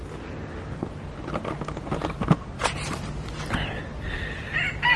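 A rooster crowing: a short call about three and a half seconds in, then a long drawn-out crow near the end. A few scattered knocks come before it.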